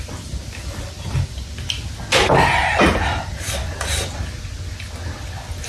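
Eating sounds of a mukbang: bites and chewing on fried snacks, with the loudest couple of bites or slurps about two and a half and three seconds in.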